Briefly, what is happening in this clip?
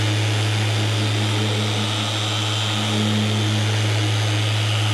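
Cordless rotary-style buffer running steadily at a raised speed setting, its wool pad cutting compound into sanded clear coat: a steady motor hum.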